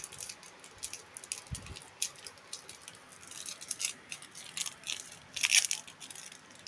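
Foil wrapper of a Pokémon trading card booster pack being torn open and crinkled as the cards are handled, giving irregular crackles that are loudest about five and a half seconds in. A dull bump comes about one and a half seconds in.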